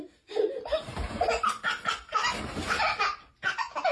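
Laughter in a run of short, breathy bursts with brief gaps between them.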